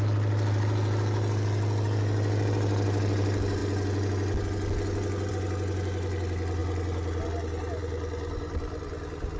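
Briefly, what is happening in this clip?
Koenigsegg twin-turbo V8 idling.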